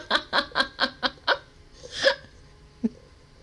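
A woman laughing hard: a rapid, even string of short "ha" bursts, about four or five a second, that stops a little before one and a half seconds in, followed by one more laugh burst.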